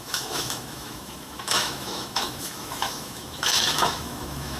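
Short crinkles and crunches of eating and handling packaging: chewing of a crispy cheeseburger melt topped with fries, and a plastic ketchup packet being picked up. The clicks come a few at a time, with the loudest cluster about four seconds in.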